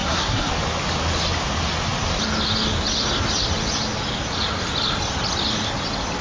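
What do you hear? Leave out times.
Outdoor ambience with small birds giving many short, irregular high chirps.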